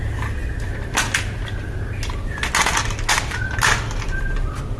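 Scattered sharp plastic clicks and knocks from a toy AK-47 rifle being handled, a few single clicks with a quick cluster just under halfway in.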